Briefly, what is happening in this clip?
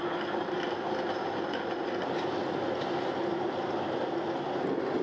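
Gear-hobbing machine running steadily as its spiral hob cuts teeth into a stack of motorcycle front sprocket blanks under flowing coolant: a constant hum over a dense grinding noise, with a few sharp clicks.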